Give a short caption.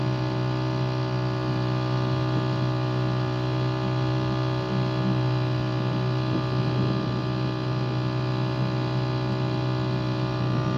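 Motorboat engine running at a steady speed while the boat is under way, an even hum that holds one pitch throughout.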